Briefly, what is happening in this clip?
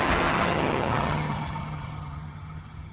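A car passing by.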